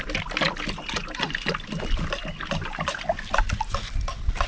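Water trickling and splashing as small tea glasses are rinsed over a metal tray, with light, irregular clinks and knocks of glass and metal.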